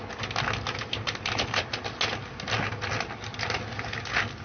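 Clear plastic accessory bag crinkling and rustling as it is handled and opened, with irregular small clicks and one sharper click about two seconds in.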